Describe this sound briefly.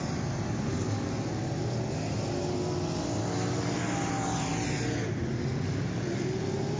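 A field of USRA Limited Modified dirt-track race cars running laps, their V8 engines loud and continuous.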